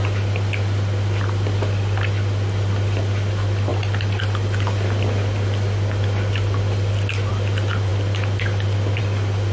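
Close mouth sounds of eating a soft ice cream bar: scattered wet smacks and clicks of biting and chewing, a couple of them sharper near the end. A steady low hum runs underneath.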